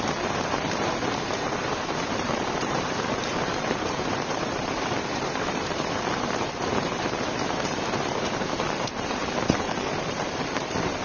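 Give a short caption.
Heavy rain falling steadily on a wet asphalt road and roadside vegetation: a dense, even hiss with scattered sharper drop hits.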